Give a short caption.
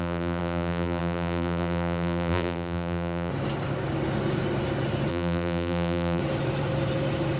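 Lorry's diesel engine running with a steady low hum and a few faint clicks.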